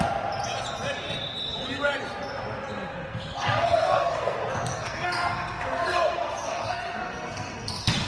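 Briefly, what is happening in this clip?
Volleyball rally in a large gymnasium: the ball struck several times.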